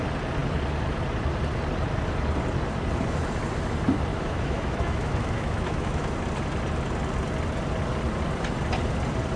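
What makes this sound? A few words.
machine rumble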